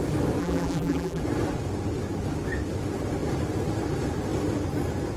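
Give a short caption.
KRL commuter electric train running, heard from inside the carriage: a steady rumble of wheels and running gear with a faint steady hum.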